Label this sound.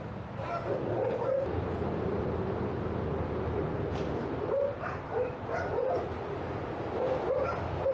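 dog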